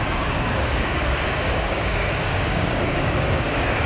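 Jet airliner engines running loud and steady: a deep rumble with a hiss over it.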